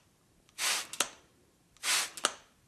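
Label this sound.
spray bottle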